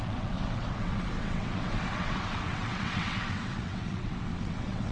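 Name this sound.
farm machinery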